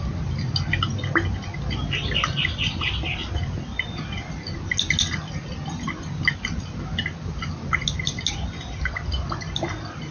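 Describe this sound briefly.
Glass conical flask being swirled by hand during a titration: faint clinks and small ticks from the glassware.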